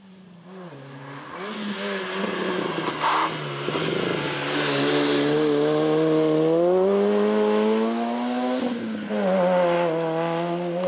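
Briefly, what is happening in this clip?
Peugeot 106 hill-climb car's four-cylinder engine at racing revs, growing louder as it approaches.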